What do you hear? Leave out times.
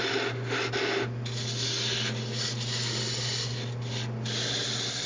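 Carbide chisel cutting wood on a spinning wood lathe: a steady, noisy scraping of shavings being peeled off, over the lathe's steady low motor hum. The cutting noise breaks off briefly a few times.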